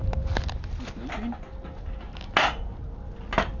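Wind rumbling on the microphone, with light metallic clicks and rattles from a wire cage live trap. About two and a half seconds in comes one short, loud noisy burst.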